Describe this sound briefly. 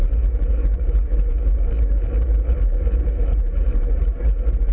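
Steady low rumble of wind and road vibration on a camera riding along on a moving bicycle over asphalt, with a faint steady hum underneath.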